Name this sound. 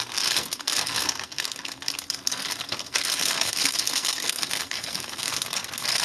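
plastic bag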